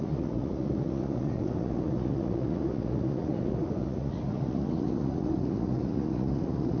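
Steady cabin noise of a Boeing 757-232 climbing out, its Pratt & Whitney PW2037 turbofans at climb thrust, heard from a window seat behind the wing. An even low rush with two steady low hums running through it.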